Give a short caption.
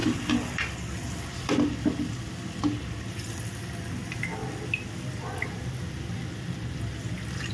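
Coconut oil sizzling softly in a metal kadai as a palm-jaggery rice-flour paniyaram deep-fries.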